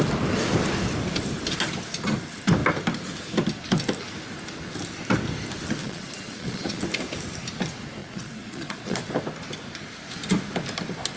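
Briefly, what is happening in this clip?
Irregular clicks, knocks and rattles of plastic and metal parts inside a Fiat 500's door shell as a replacement door handle is worked into place by hand.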